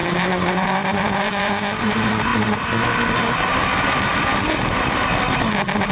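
Sand rail engine running hard under throttle while driving across dunes, its pitch holding mostly steady with small rises and dips, over a constant rushing noise.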